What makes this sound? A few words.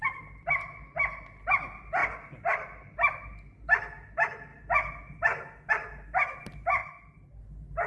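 dog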